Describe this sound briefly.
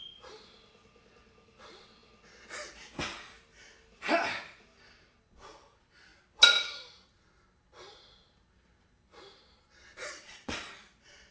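A kettlebell lifter breathing hard through a long jerk set with two 22 kg kettlebells.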